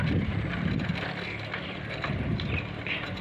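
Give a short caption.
Wind buffeting the phone's microphone as it is carried along, a gusty low rumble with a few faint clicks.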